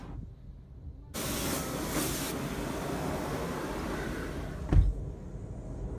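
Water spray drumming and hissing on the car's windshield and body, heard from inside the cabin. It starts suddenly about a second in and eases off a few seconds later, with one low thump near the end.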